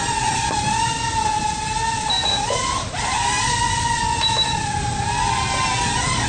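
Blade Pico QX nano quadcopter's tiny brushed motors and propellers whining in flight, the pitch wavering up and down as the throttle and attitude change. A couple of short clicks sound over it, one about half a second in and one past the middle.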